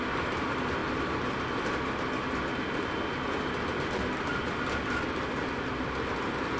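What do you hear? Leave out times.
Inside a Hokuso Railway 7300-series electric train (Toyo late-type GTO-VVVF) cruising at over 100 km/h: steady wheel and rail noise with a steady whine over it.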